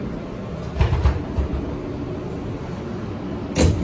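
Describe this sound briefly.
Inside a Kawasaki R160B subway car standing in a station.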